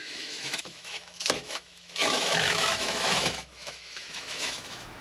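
Rubbing and scraping against fiberglass in a cramped boat stern, with a few sharp knocks early on. The loudest scrape starts about one and a half seconds in and lasts about a second and a half.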